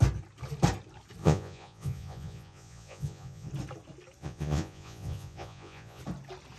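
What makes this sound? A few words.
wood stove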